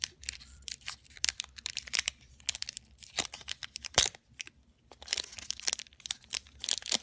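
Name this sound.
booster pack wrapper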